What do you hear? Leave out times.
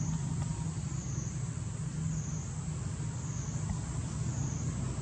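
Steady outdoor ambience.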